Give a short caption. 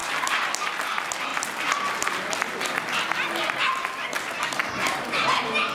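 Audience clapping in a large hall while miniature bull terriers are led around the ring.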